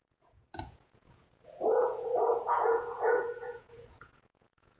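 An animal call in the background: a string of about four loud, quick pitched calls lasting under three seconds, after a single sharp click about half a second in.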